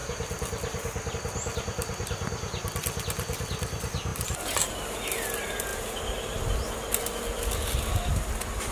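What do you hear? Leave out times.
Dry wild-vine strands clicking and rustling as they are woven into a basket, with scattered sharp ticks.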